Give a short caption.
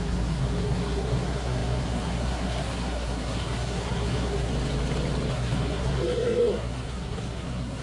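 Side-by-side UTV engine running steadily while driving a trail.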